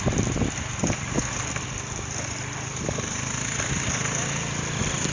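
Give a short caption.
A two-wheeler's engine running steadily while riding a bumpy dirt track, with noise of rushing air and many short knocks and rattles.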